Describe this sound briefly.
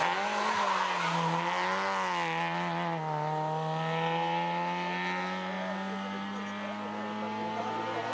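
Rally car engine held at high revs.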